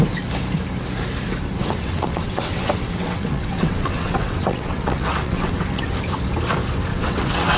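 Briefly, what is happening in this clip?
A new leather baseball glove being pulled apart by hand: scattered crackles, creaks and ticks as the glued palm lining tears away from the glove and its factory palm adhesive lets go. A steady low hum runs underneath.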